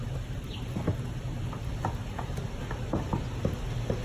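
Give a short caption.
Ducklings shifting and nestling in wood-shaving bedding.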